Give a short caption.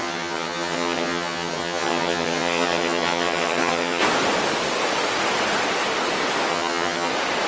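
Ocean waves breaking and surf washing in: a continuous rushing, with several louder surges as waves crash.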